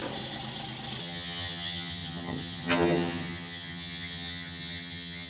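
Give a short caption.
1947 Armstrong Siddeley Lancaster's straight-six engine idling steadily.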